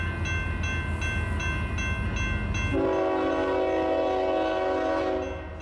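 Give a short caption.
A grade-crossing bell rings steadily while the diesel locomotive's air horn sounds the crossing signal.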